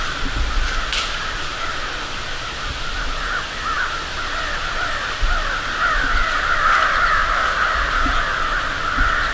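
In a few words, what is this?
crow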